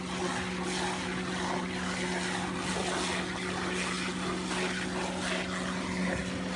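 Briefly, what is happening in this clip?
SmartVac hydrovac excavation truck digging: the vacuum system and its drive engine run with a constant hum, under the hissing wash of the high-pressure water dig wand and mud slurry being sucked up the vacuum hose.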